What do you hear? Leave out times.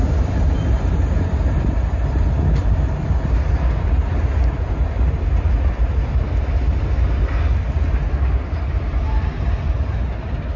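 Freight train rolling past: a steady heavy rumble of freight cars and a diesel locomotive at the rear of the train.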